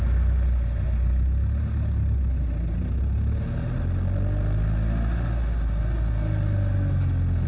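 Jeepney's diesel engine running loud under load, heard from the front seat of the cab; its pitch dips a little before three and a half seconds in and then climbs again as it pulls along.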